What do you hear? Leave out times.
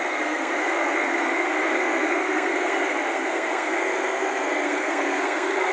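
Diesel engine of a loaded BharatBenz tipper truck running as the truck drives off over rough dirt.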